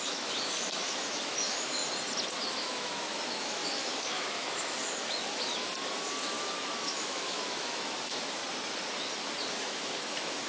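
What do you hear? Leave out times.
Woodland ambience that starts abruptly after silence.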